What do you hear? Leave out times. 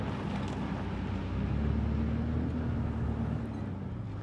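Toyota Land Cruiser 80-series engine pulling in low-range four-wheel drive as the truck climbs away up a rutted dirt track, its pitch rising and falling with the throttle and fading with distance.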